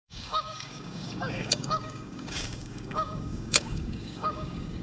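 A goose honking, about five short calls spread through a few seconds, with two sharp clicks in between over a steady low background.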